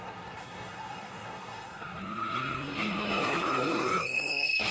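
Steady road noise inside a truck cab. From about two seconds in, a rising tyre squeal from a car skidding builds and grows louder. Near the end comes a sudden loud noise as the car crashes into the back of a lorry.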